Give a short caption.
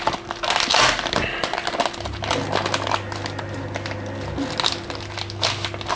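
White packaging pouch crinkling and crackling as hands peel open its sealed end and pull the opening apart, with irregular crackles.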